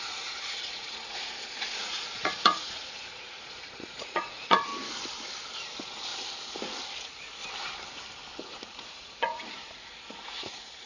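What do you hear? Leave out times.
Pieces of baam fish sizzling as they are fried and stirred into masala in an aluminium pot, with a wooden spatula knocking and scraping against the pot.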